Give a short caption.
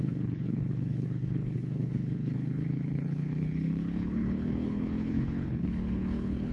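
KTM Duke 790's parallel-twin engine on its standard exhaust, heard while riding.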